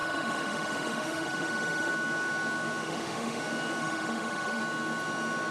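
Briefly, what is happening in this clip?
Steady drone of the pipe-coating booth's machinery, fans and air equipment running, with two constant high-pitched tones over a lower hum.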